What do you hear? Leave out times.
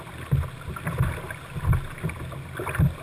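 Whitewater rapids rushing past a river kayak, with paddle strokes splashing and water slapping the hull close to a deck-mounted camera.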